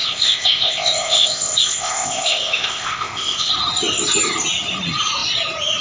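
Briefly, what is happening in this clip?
Mixed birdsong: many birds chirping and calling at once.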